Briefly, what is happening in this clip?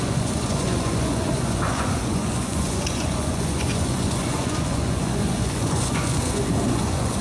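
Steak sizzling on a hot steel teppanyaki griddle.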